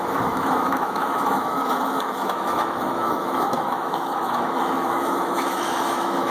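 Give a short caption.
Single-disc rotary floor machine running steadily, its pad polishing a stone tile floor.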